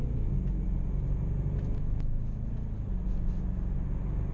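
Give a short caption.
BMW X5 4.4i's 4.4-litre V8 and tyre noise on the move.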